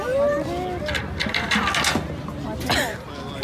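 Children's high, wavering calls and squeals without clear words, with one sharp knock about two and a half seconds in.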